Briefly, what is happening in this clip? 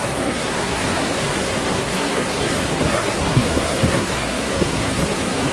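Swollen, muddy river in flood after hours of heavy rain, its fast brown water rushing past in a steady, unbroken roar of turbulent flow.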